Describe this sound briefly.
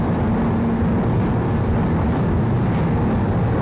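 Inside a 103 series electric commuter train running between stations.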